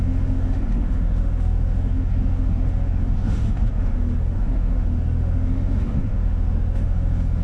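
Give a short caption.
Bobcat E42 mini excavator's diesel engine running steadily as the boom and bucket work, a loud constant low rumble.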